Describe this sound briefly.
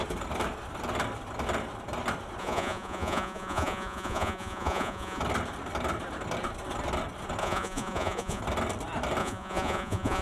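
Arrow suspended roller coaster train being hauled up the chain lift hill: a loud, steady, rhythmic clatter of the lift chain and the anti-rollback dogs clacking over the ratchet.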